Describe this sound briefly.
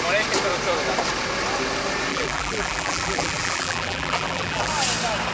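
Flatbed tow truck's engine running steadily while a crashed car is loaded, with voices of people standing around and a few short knocks late on.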